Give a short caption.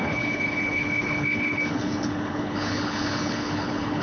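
London Underground Northern Line 1995 Stock tube train running through the tunnel, heard from inside the carriage.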